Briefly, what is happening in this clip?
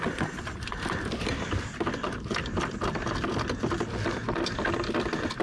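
Hands working at an electric dirt bike's brake wiring and connector: a run of light, irregular clicks and rattles.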